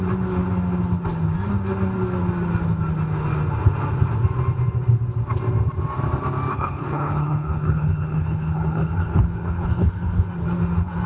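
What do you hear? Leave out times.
Renault Clio Cup race car's engine heard from inside the cabin, held at high revs on the throttle with a few shifts in pitch.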